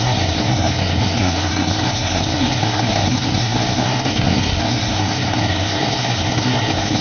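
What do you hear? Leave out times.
Supercharged alcohol-burning engine of a Top Alcohol dragster idling steadily on the starting line.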